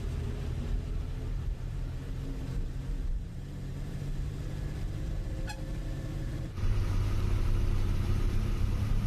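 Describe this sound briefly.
Bus engine running on the move, heard from inside the driver's cabin, its pitch shifting as the bus changes speed.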